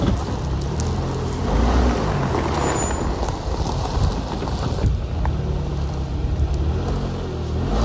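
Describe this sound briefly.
Car tyres crunching and rolling over loose river gravel, with the car's engine running low underneath and swelling a few times.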